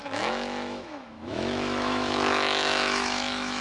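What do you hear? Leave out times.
Formula Offroad buggy's engine at full throttle on a steep gravel climb, its pitch rising and falling again and again as the spinning tyres grab and slip.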